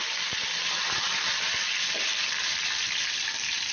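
Curry leaves sizzling steadily in hot oil with mustard seeds and cumin in a steel pan, the moisture in the freshly added leaves making the oil bubble and hiss as the tempering (talimpu) fries.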